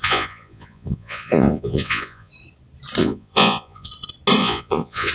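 A spoon stirring moist chopped food in an aluminium pot: irregular scrapes against the metal and wet squishing, with a short lull about halfway through.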